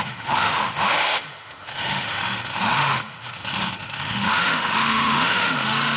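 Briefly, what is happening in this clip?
Monster truck engines revving hard again and again, the pitch climbing and falling with each blip of the throttle, with a few abrupt cuts in the sound.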